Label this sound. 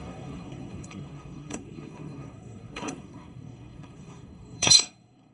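hand tools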